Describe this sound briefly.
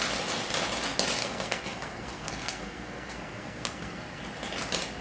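Sparks crackling.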